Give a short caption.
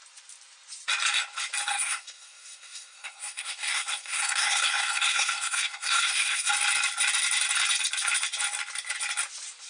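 A hand sanding block rubbing back and forth over a laminated wooden benchtop: fast, uneven, scratchy strokes.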